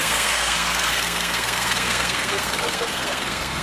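A motor vehicle engine running close by: a steady low hum under an even hiss of street noise, with faint voices near the end.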